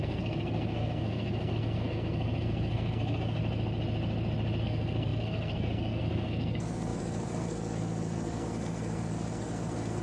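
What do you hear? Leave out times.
Engine running steadily with a low, even hum.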